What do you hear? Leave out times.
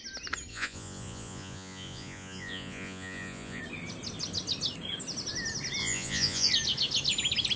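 Small birds chirping and singing faintly, in short calls and quick repeated trills.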